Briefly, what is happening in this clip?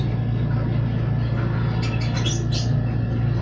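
Lovebirds chirping in short, high, rapid bursts at intervals while they feed from a spoon, over a steady low hum.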